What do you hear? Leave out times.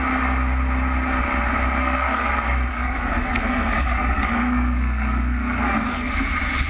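Jet boat engine running under way, heard from on board with rushing water and wind.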